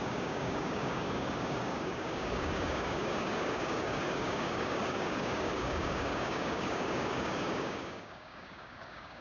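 Steady rushing noise of a swollen, muddy river in flood. About eight seconds in it drops to a quieter, duller hiss.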